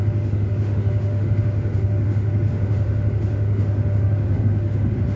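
Abra water taxi's diesel engine running at a steady speed as the boat crosses the creek: a constant low drone with no change in pitch.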